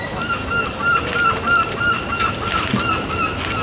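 A bird calling in a fast, even series of short notes, about four a second, with scattered clicks.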